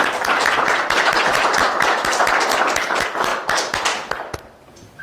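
A small audience clapping, the separate claps distinct, dying away about four and a half seconds in.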